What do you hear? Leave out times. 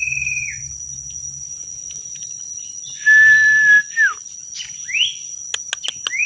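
Common iora calling: clusters of short, sharp whistled notes that sweep down in pitch.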